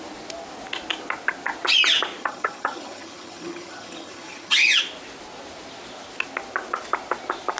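Blue Indian ringneck parakeet making runs of quick clicks, about eight a second, with two short calls, about two seconds and about five seconds in. The clicking goes with its head-bobbing, wing-drooping courtship display.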